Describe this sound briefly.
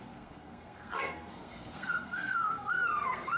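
Standard poodle puppies whining.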